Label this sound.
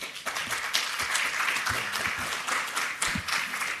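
applause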